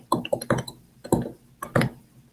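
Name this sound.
stylus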